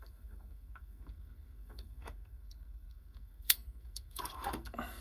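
Crimping pliers and a butt connector being handled while wires are joined: faint scattered ticks, one sharp click about three and a half seconds in, and a rustle of handling near the end.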